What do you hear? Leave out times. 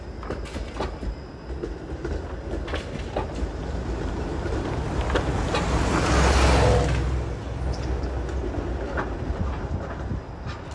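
TTC Flexity Outlook low-floor streetcar passing close over the intersection's junction tracks, its wheels rumbling and clicking over the rail joints and crossings.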